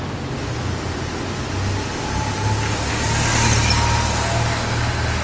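Motor vehicle engine running with a steady low rumble over street noise, growing a little louder about halfway through.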